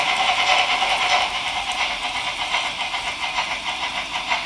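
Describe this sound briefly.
HO-scale model freight train running on metal track: its wheels roll and rattle steadily.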